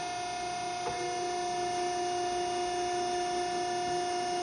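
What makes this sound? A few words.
ironworker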